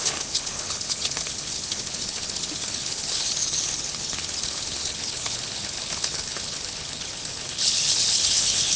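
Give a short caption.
Brass Hero's engine (aeolipile) model boiling over a meths burner.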